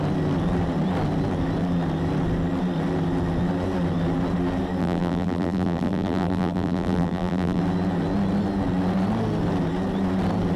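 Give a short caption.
The quadcopter's four Multistar 2212 920kv brushless motors spinning 10x4.5 propellers in flight, heard through an action camera mounted on the frame.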